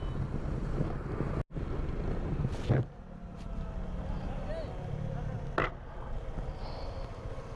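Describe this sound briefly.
Motorcycle engine running under the rider with wind noise on the camera microphone, the bike slowing to a stop and idling.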